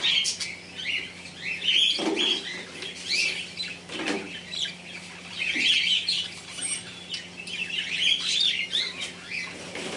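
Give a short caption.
Budgerigars chattering: a continuous stream of quick chirps and warbles, with scattered clicks.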